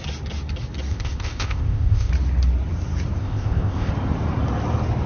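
A spray bottle squirted several times in short bursts, and a hand rubbing vinyl pinstripe decals down onto a truck cab's side, over a steady low rumble.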